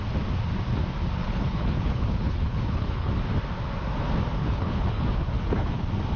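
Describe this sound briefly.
Heavy wind buffeting an action camera's microphone at downhill speed, a steady deep rumble over the hiss of longboard wheels rolling on asphalt.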